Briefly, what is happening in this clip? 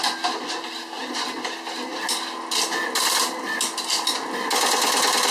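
NBS Advantage-series automatic card embosser at work: scattered clicks and clunks from the card feed and the turning embossing wheel.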